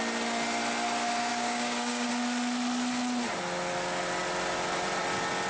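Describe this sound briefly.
Race car engine heard from inside the cabin at full throttle.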